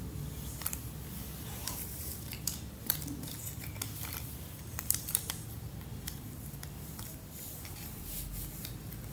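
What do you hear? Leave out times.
Cardboard jigsaw puzzle pieces being handled and pressed into place: quiet, scattered light clicks and taps.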